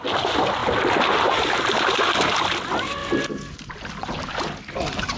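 Water splashing and sloshing for about three seconds, then settling.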